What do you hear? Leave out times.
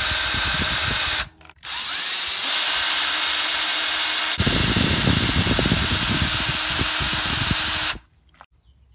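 Cordless drill/driver running to back out the screws that hold the shocks on a 1/10 scale RC truck.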